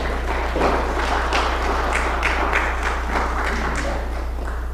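Audience applauding, swelling about a second in and thinning out near the end, with a steady low hum underneath.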